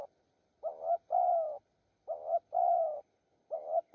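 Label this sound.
dove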